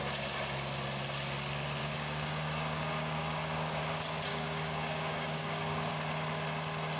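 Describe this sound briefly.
Berti E-Trail remote-controlled tracked flail mulcher running at a steady pitch, its engine and mulcher rotor making a constant drone.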